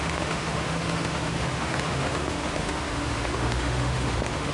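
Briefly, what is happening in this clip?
Heavy rain falling steadily, with scattered sharp ticks of drops striking a nearby surface.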